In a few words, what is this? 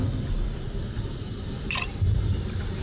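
water splashing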